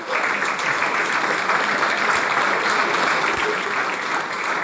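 Audience applauding in a room; the clapping swells just after the start and then keeps on steadily.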